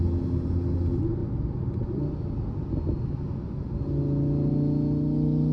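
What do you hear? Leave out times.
Audi R8 V10 Spyder's 5.2-litre V10, heard from inside the cabin cruising at autobahn speed under road noise.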